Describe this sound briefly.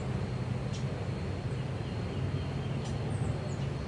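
Outdoor ambience: a steady low hum under small birds giving short, high chirps.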